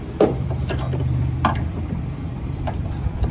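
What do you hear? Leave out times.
Metal hand tools clinking and knocking irregularly against engine parts as bolts are worked on during an engine refit.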